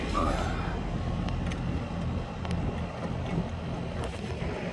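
Residential air-conditioning condensing unit running steadily while it is charged with R-410A refrigerant: a low, even hum from the compressor and condenser fan, with a few faint clicks.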